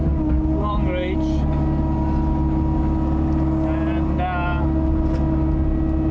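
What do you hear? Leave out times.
Hydraulic excavator's diesel engine running steadily under load while it digs mud.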